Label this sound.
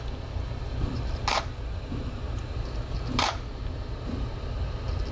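camera shutter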